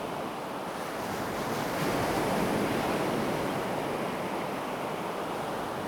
At the beach, Sound of the waves
Zoom H2n MS+XY
Hengchun Township, Pingtung County, Taiwan, April 2018